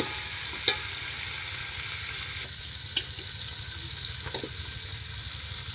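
Chopped onions and green chillies sizzling in oil in a metal pot, stirred with a metal ladle that knocks against the pot now and then.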